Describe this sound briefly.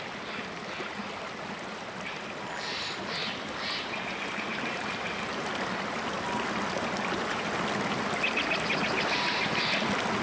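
Rushing stream water running steadily, with short high chirps over it now and then.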